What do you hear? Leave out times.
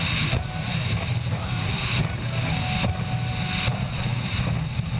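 A powerboat's engines droning steadily at speed, with a low, even rumble and hissing wind and water noise over it.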